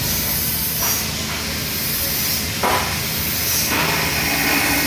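Steady hiss of a TIG welding arc on carbon steel pipe, with a low hum beneath and one sharp knock about three seconds in.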